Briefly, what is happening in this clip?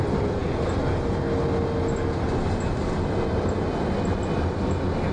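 Interior noise of a 30-foot 2004 Gillig Low Floor transit bus under way: engine hum and road noise.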